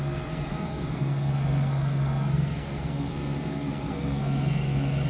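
Automatic CNC fabric cutting machine running as it cuts a thick stack of fabric held under vacuum: a steady mechanical hum that grows louder for a second or so at a time as the cutting head works.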